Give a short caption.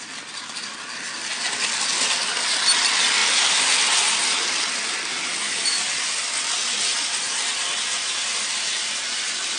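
Bachmann Gordon HO-scale electric model train, the locomotive pulling one coach along the track: steady motor and wheel running noise.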